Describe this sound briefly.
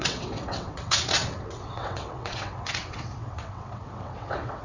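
Small plastic LEGO pieces clicking as 1x1 cheese slopes are handled and pressed onto a LEGO baseplate: an irregular scatter of short, sharp clicks.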